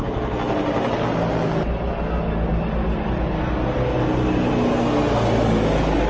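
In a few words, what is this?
artillery fire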